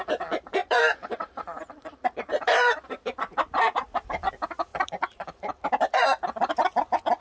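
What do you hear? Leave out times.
A flock of chickens, hens and a rooster, clucking continuously as they feed on raw bass carcasses and guts, with many short sharp calls overlapping.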